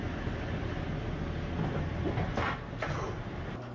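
A car's engine running in a garage, with a sharp loud knock about two and a half seconds in and a lighter knock half a second later; the sound cuts off abruptly just before the end.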